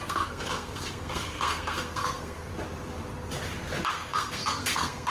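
A utensil knocking and scraping against a container, getting the last of the sour cream out: two runs of sharp taps, about three a second, with a short pause between them.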